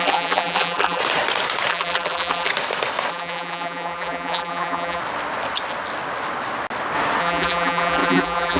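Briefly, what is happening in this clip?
A swan taking off from the river.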